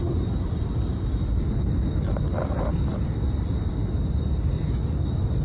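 Night ambience: a steady low rumble under a constant high insect drone, with a short soft sound about two and a half seconds in and a sharp click near the end.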